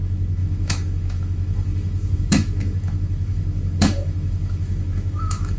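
Three sharp little clicks, about a second and a half apart, from a hook pick nudging the pins of a high-security ASSA Ruko Combi Plus lock cylinder held under tension. A faint low hum runs underneath.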